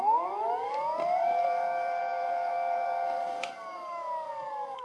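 Basecamp F11's single hub-drive motor spinning the rear wheel freely under remote throttle. It makes a whine that rises smoothly in pitch for about a second and a half, holds steady, eases off a little, then drops away sharply near the end. The gradual spin-up shows the board's light acceleration curve.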